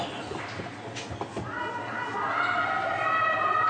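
Voices of volleyball players calling out, echoing in a large sports hall, with a few light knocks in the first two seconds; the voices grow louder from about two seconds in.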